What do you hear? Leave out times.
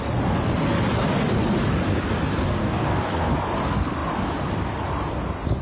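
Jaguar I-Pace electric car passing at high speed.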